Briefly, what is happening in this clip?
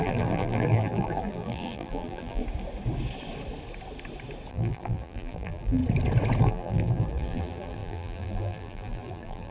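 Scuba regulator breathing heard underwater.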